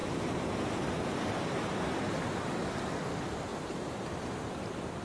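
Ocean surf: a steady rush of waves, easing slightly near the end.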